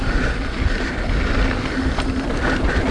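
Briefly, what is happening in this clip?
Mountain bike rolling fast down dry dirt singletrack: a steady low rumble of tyres and wind buffeting the microphone.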